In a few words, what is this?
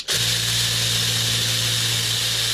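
vibratory tumbler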